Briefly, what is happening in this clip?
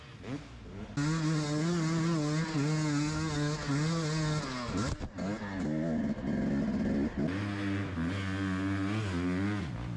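Enduro motorcycle engine revving hard.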